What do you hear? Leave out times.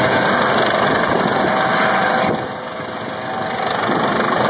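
Helicopter hovering low overhead: steady rotor and engine noise with a faint high whine, dipping briefly in level several times.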